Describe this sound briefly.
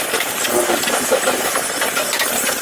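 Scattered clicks and light clinks of yellow corrugated stainless steel gas tubing and its fitting being handled and fitted by hand, over a steady hiss.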